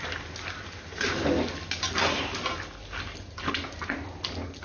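Metal spatula scraping and clacking against a kadhai in irregular strokes, stirring and mashing boiled potatoes and chickpeas into thick masala.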